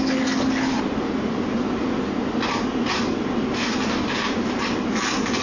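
Kitchen tap running, shut off about a second in. Then a string of irregular light knocks and scrapes as a plastic colander is tipped and scraped out over a bowl.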